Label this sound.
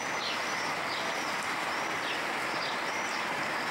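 bird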